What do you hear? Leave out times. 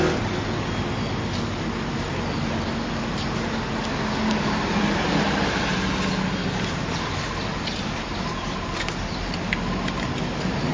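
Steady outdoor background noise with a motor vehicle's engine hum.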